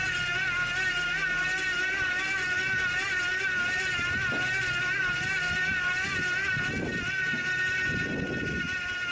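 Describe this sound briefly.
Cyclone 250 W bottom-bracket electric motor whining steadily as it drives the trike's chainset, its pitch wavering slightly.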